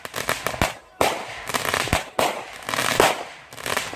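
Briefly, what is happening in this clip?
Aerial fireworks firing in quick succession.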